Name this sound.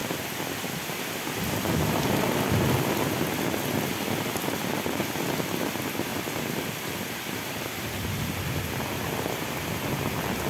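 rain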